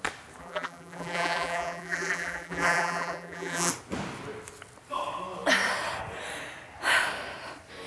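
A woman breathing heavily, catching her breath after a high-intensity interval circuit: loud noisy breaths in and out, about one a second.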